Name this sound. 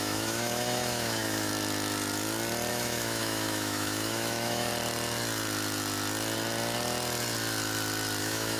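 earth auger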